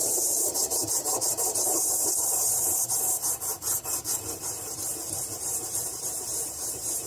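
Lubricated sandpaper rubbed back and forth by hand over the end of a Kohler M18 exhaust valve stem. It makes a rhythmic scratching at about four strokes a second, growing fainter about halfway through. The stem end is being ground down to bring the valve-to-lifter clearance to spec.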